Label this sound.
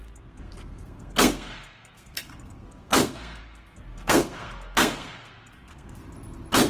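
gunshot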